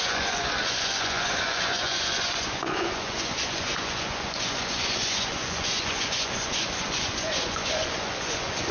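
Paper napkin rubbing against the plastic LED bulb at the seam between diffuser and housing, wiping off silicone sealant in repeated scratchy strokes that come quicker near the end. One sharp click about two and a half seconds in.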